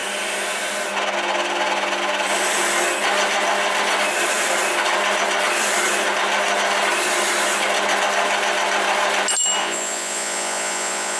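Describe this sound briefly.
Drill press spinning a wire cup brush against a metal flange washer, a steady scrubbing noise over the motor's hum.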